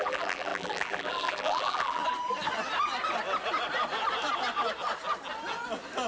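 Laughter: a studio audience laughing, with a man's giggling and whoops on top.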